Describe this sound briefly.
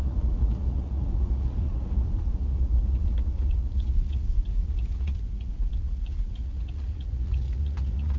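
Interior sound of a BMW 730d's 3.0-litre straight-six turbodiesel and tyre rumble while driving on a suburban road.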